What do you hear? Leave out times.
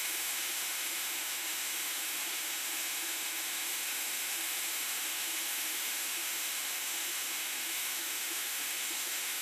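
Cordless drill running at a steady speed, driving the handwheel shaft of a rotary table on a surface grinder to turn the table round. It gives an even motor whine with a hiss that holds unchanged throughout.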